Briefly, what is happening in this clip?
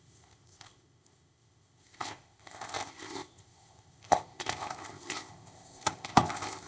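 Hand kneading and squeezing thick, fluffy shaving-cream slime in a plastic tub.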